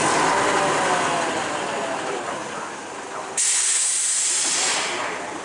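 Front-loader garbage truck (MacDonald Johnston MNL body on a Mitsubishi FUSO) running its engine and hydraulics as the front arms lift a steel bin, with a faint whine that falls in pitch. About three and a half seconds in, a sudden loud hiss of compressed air starts and fades out over about a second and a half.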